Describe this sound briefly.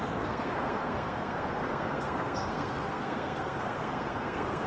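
A steady wash of distant town and railway noise with faint bird chirps.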